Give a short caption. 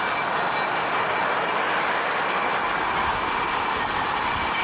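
Narrow-gauge Baldwin steam locomotive approaching with its train, its whistle sounding over the steady noise of the moving train.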